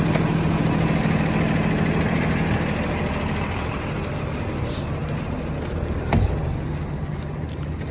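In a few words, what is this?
bus engine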